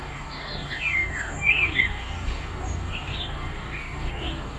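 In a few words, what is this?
SUV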